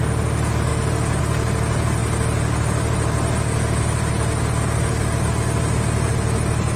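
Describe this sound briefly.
Towable car-shell baler's hydraulic power unit running with a steady, loud low hum as the grab crane works.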